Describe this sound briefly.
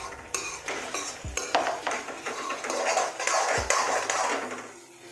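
Steel spoon stirring and scraping veg Manchurian balls in thick sauce around a metal kadhai, clinking against the pan's side with brief metallic ringing.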